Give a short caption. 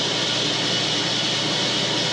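Cook's AC-36 band sawmill running and sawing a slab off a big red oak log, its blade a little dull: a loud, steady machine noise with a hiss.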